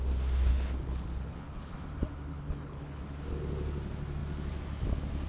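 A boat's engine running steadily as a low hum, with wind buffeting the microphone.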